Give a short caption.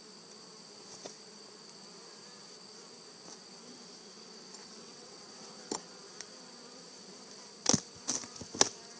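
Hive tool prying at wooden beehive boxes.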